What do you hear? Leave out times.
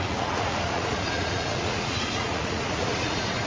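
Steady mechanical running noise of a Baader fish-processing machine and its plastic modular conveyor belt, running continuously.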